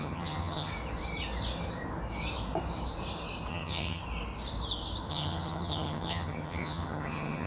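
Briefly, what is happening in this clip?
Many birds chirping continuously in the background over a low steady hum, with a few faint taps.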